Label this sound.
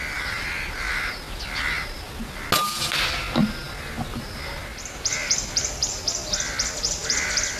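air rifle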